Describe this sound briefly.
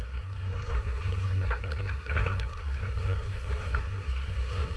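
Ford 7000 tractor's four-cylinder diesel engine running under way while towing an empty trailer, a heavy steady low rumble, with irregular sharp knocks and rattles scattered through it.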